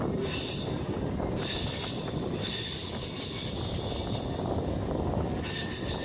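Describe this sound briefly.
MEMU electric multiple-unit train running on the rails with a steady rumble. The steel wheels squeal high-pitched in several stretches over it.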